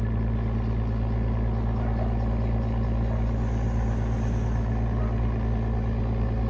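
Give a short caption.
A tugboat's diesel engine running steadily under heavy throttle while working to free a grounded barge, a deep, even engine note.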